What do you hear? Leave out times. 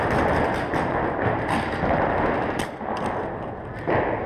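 Pump-action paintball markers firing: sharp pops at irregular intervals, single shots and quick runs of two or three, from several guns around the field.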